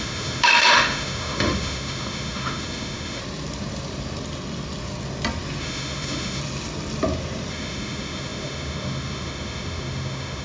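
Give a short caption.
A silicone spatula scooping cooked baingan bharta out of a non-stick pan and onto a ceramic plate: a few sharp scrapes and knocks.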